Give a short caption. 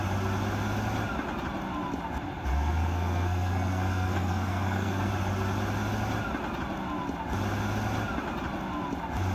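Heavy diesel earthmoving machinery working.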